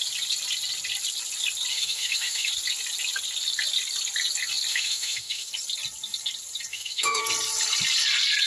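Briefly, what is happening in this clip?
Banana fritters sizzling and crackling in hot oil in a wok.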